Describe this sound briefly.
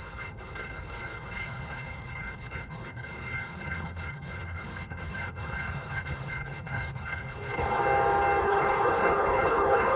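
Crickets chirping in a steady, fast-pulsing high trill.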